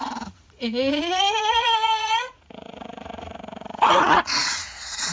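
Small long-haired Chihuahua growling in several short bouts, with a rising whining cry early on and a loud sharp yap a little past the middle. It is a warning growl from a dog that does not warm to the person filming it.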